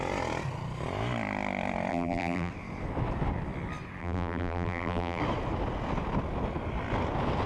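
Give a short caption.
Enduro motorcycles running on a dirt course.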